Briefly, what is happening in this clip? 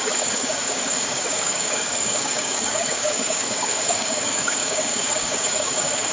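Submersible slurry pumps running in a sump pit: a steady hiss with a constant high whine and a lower hum. A few brief sharp ticks sound over it.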